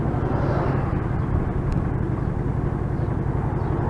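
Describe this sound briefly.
Motorcycle engine running steadily under way, with wind and road noise, heard from the rider's seat.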